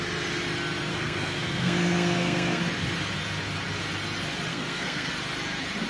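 Deep-drawing hydraulic press running as its ram comes down onto a stainless steel sink blank: a steady machine hum with level tones, briefly louder with a stronger tone about one and a half to two and a half seconds in.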